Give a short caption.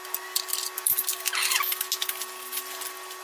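Bench mill-drill drilling holes in a rectangular steel tube: three short spells of cutting noise.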